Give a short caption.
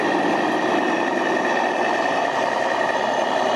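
Remote-controlled scale trucks running, with steady truck-engine sound throughout.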